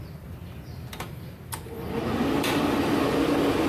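MultiPro MMA 200 G-JB inverter welder being switched on: a few faint clicks, then about halfway through its cooling fan starts and runs with a steady hum, with a sharp click soon after it starts.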